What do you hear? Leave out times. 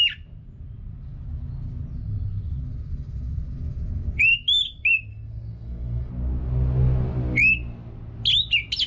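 Orange-headed thrush singing.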